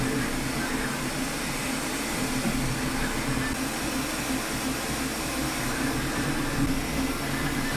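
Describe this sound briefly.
Creality K1C 3D printer running a print at full speed: its cooling fans whir steadily under the sound of the stepper motors and belts moving the printhead rapidly back and forth, with a steady low hum and a thin high tone.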